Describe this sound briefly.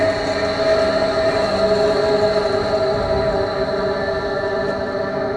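Train running.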